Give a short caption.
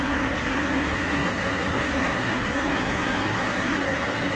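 Tracked asphalt paver (Sumitomo finisher) running at work, its augers spreading hot-mix asphalt: a loud, steady machine drone with one strong held hum.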